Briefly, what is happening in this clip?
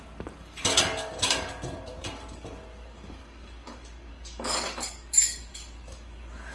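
Metal hand tools clattering and clinking in three separate bursts.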